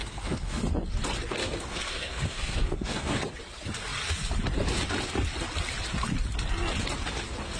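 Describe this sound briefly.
Wind buffeting the microphone aboard a boat at sea: a steady low rumble with irregular gusts over the sound of the water.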